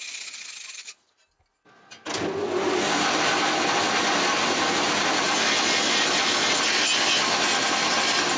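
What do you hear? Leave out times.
Bench grinder running with a steel workpiece pressed against the spinning wheel: a loud, steady grinding and rubbing noise.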